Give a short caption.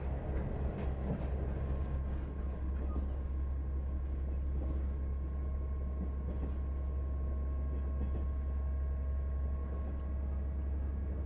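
KiHa 110 diesel railcar's engine running steadily under load as it climbs a long grade, a deep drone with a faint steady whine above it and light clicks from the track.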